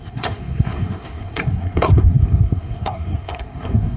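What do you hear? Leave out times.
Irregular metallic clicks and clinks of a hand wrench working a bolt on a riding lawn mower.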